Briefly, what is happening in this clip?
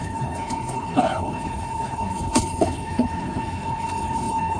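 Airliner hydraulics heard from inside the cabin.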